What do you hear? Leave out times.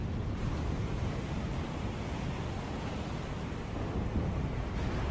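Storm at sea: a steady roar of wind, rain and surf.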